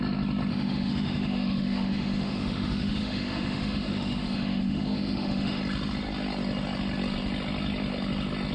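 A motor engine running steadily at one even pitch, with a single sharp knock near the end.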